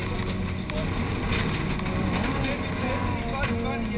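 Subaru Legacy 2.0 Turbo's turbocharged flat-four engine working hard at stage pace, heard from inside the cabin, with a few sharp knocks on the body.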